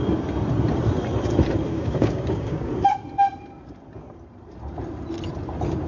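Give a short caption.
Small narrow-gauge steam tank locomotive passing slowly close by, hissing steam from its cylinders, the sound building as it draws near.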